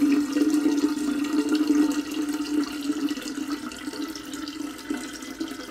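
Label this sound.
pouring water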